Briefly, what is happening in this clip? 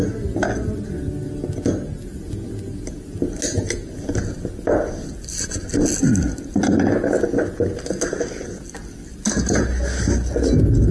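Irregular metallic clinks, knocks and scrapes of hand tools working copper windings and plastic insulation out of cut electric motor stators.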